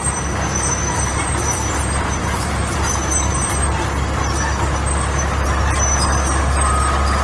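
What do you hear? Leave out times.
Heavy diesel construction machinery running with a steady low drone.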